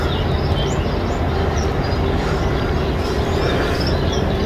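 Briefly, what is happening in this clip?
Small birds chirping over and over, short high calls scattered throughout, over a steady low rumble.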